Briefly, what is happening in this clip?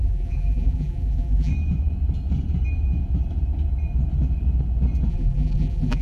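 Union Pacific and BNSF diesel locomotives at the head of a freight train passing close by, their engines and wheels making a loud, steady low rumble.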